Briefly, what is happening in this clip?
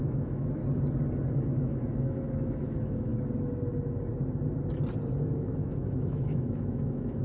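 A car driving along a road, heard from inside the cabin.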